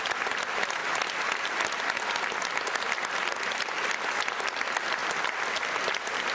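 Audience applauding: dense, steady clapping that keeps an even level throughout.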